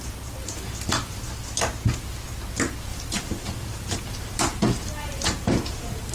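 Pink bubblegum slime with cut-up foam ball pieces mixed in, poked and squished by fingers, giving irregular sharp pops and clicks, about one or two a second.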